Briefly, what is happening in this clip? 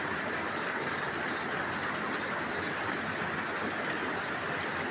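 Steady rush of flowing water in a rocky stream bed, even and unbroken throughout.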